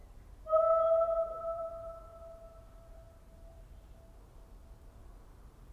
Lipce Reymontowskie, Polska - Tunnel under railway track lines ( binaural records)
Sounds from tunnel under railway track lines. The first part consists of the singing of two persons standing at two ends of the tunnel, the second part is a walk from beginning to end of tunnel
Lipce Reymontowskie, Poland, 1 January 2016